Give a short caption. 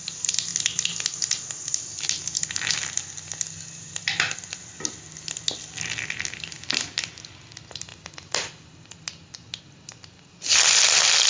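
Hot oil crackling and spitting in a wok, with scattered sharp pops.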